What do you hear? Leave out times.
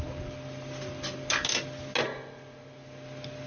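Small clicks and taps of a smartphone's display and plastic frame being handled and pried with a thin metal tool.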